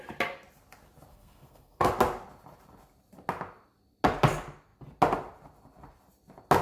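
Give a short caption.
Round aluminium cake pan full of batter knocked repeatedly on a stone countertop: a dozen or so sharp knocks, often in quick pairs.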